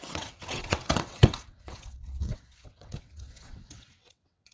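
Box cutter slicing through plastic stretch wrap and tape on a cardboard box, the plastic crinkling and tearing in short, irregular strokes. It is loudest in the first second and a half.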